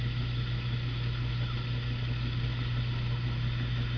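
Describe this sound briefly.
Steady low hum with an even background hiss and no distinct events.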